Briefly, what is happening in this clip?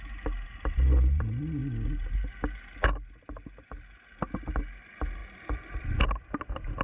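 Muffled underwater sound from a GoPro in its dive housing: an irregular low rumble full of knocks and clicks.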